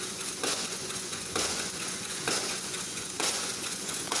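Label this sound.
bag making machine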